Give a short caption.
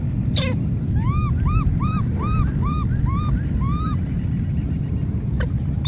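Animal calls.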